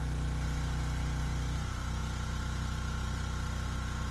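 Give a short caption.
DuroMax XP4850EH dual-fuel generator running steadily on propane.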